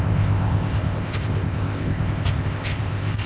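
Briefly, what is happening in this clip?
Steady low mechanical hum in a concrete parking garage, with a few faint clicks.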